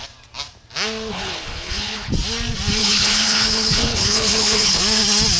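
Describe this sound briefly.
Yamaha YZ125 two-stroke dirt bike engine revving, its pitch rising and falling.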